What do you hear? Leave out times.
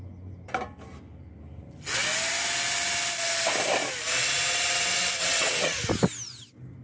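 Electric drill with a small twist bit boring a hole through a thin sheet-metal case.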